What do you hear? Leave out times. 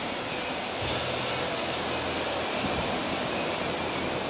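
Rushing, breaking water of a man-made wave in a surf wave pool.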